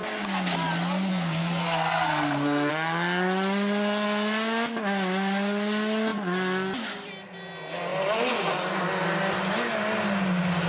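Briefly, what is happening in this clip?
Rally car engine at full throttle, its pitch climbing and dropping again and again through gear changes.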